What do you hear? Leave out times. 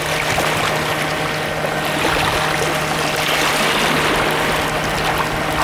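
Sea waves washing against a rocky shore.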